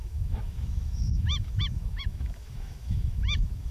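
Lion cubs feeding on a zebra carcass, with low rough tearing and chewing noise. A bird calls in short arched notes over it: three quick notes about halfway through and one more near the end.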